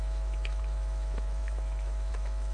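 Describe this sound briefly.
Steady low electrical mains hum with a buzz of evenly spaced overtones, loud and unchanging. Faint scattered clicks and smacks of eating cake with a spoon come through over it.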